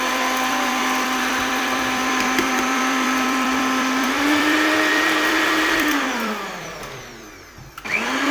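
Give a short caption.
Electric mixer-grinder motor running with its small jar, grinding granulated sugar into powder.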